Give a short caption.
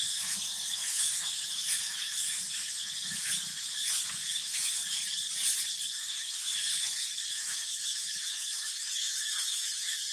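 A steady, high-pitched insect drone with a few faint clicks or rustles.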